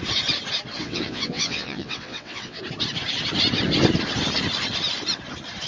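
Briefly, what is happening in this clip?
A large flock of gulls calling continuously, many short high-pitched cries overlapping.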